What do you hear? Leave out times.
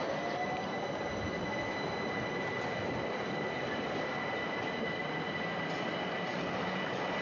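An electric train passing.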